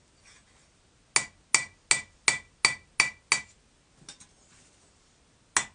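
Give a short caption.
Blacksmith's hammer striking hot steel held in tongs on an anvil, each blow ringing brightly off the anvil.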